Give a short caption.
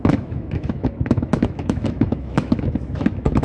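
Fireworks going off in a dense, continuous barrage.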